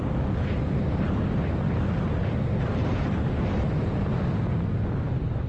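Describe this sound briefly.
Jet ski engine running flat out, climbing past 100 to about 115 km/h: a steady, loud engine drone under heavy rushing wind and water noise.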